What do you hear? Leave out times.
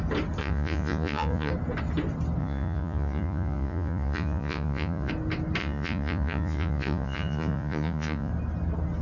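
Backyard hens: rapid, irregular tapping and clicking throughout.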